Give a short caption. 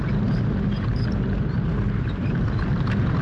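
Battle soundtrack of a wartime newsreel.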